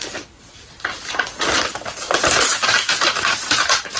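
Paper receipt being unfolded and handled, rustling and crinkling with many small crackles after a brief lull about half a second in.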